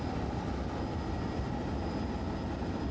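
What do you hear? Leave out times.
Helicopter cabin noise in flight: a steady, loud drone of rotor and engine with thin, constant high whines over it.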